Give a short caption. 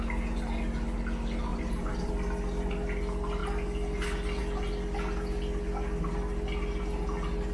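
Hot spring water running from a wooden spout into a ceramic bathtub, a steady trickle and splash with many small drips, over a constant low hum.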